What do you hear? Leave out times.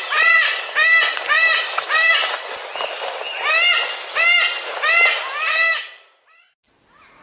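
Parrot calls.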